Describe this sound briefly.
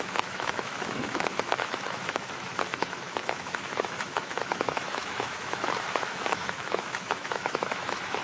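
Rain pattering steadily on a tarp shelter, a dense hiss of countless drop hits.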